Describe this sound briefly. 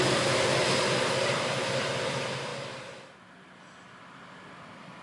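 A Pacific National TT-class diesel freight locomotive and its train running past.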